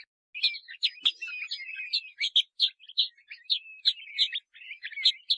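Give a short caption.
Crested partridge (roul-roul) calling.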